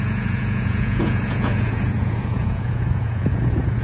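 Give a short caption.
JCB 3CX Eco backhoe loader's diesel engine running steadily while the front loader arm is raised and lowered on its hydraulics, with a dozen or so sharp knocks scattered through.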